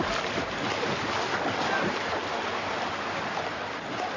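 Pool water splashing and churning.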